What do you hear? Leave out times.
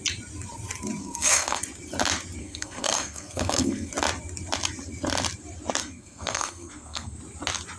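Raw, uncooked basmati rice being crunched and chewed close to the microphone: sharp, irregular crackling crunches.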